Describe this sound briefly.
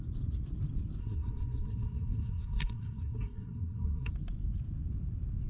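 A marsh animal trilling.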